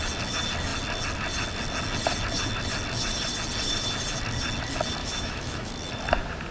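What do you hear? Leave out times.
Spinning reel cranked steadily, its gears whirring with fine rapid ticking, as a hooked fish is reeled in on a bent rod.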